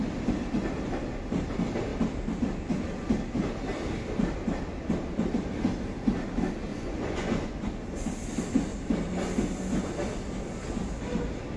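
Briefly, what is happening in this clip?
EF65 electric locomotive passing.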